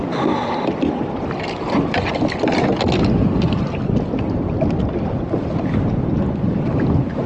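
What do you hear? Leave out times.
Water splashing and lapping against a NuCanoe Frontier 12 kayak as a double-bladed paddle dips in at irregular intervals. Wind buffets the microphone.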